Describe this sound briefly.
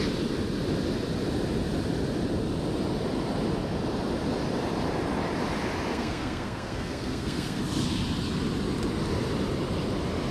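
Ocean surf breaking and washing up a sandy beach in swelling waves, with wind buffeting the microphone.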